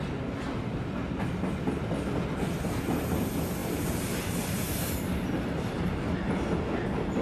Bahnhofspl., Hameln, Germany FREIGHT TRAIN, Train Station, HAMELN - FREIGHT TRAIN, Train Station, Hameln, Germany
Passenger Train sound recorded on the train station in Hameln.
TASCAM DR100-MK3
LOM MikroUSI Microphones
Landkreis Hameln-Pyrmont, Niedersachsen, Deutschland, 24 April 2021